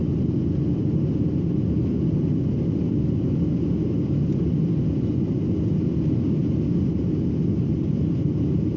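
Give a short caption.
Cabin noise of a Boeing 737-700 climbing out after takeoff: the steady low rumble of its CFM56-7B engines at climb thrust and the airflow past the fuselage, heard from a seat over the wing.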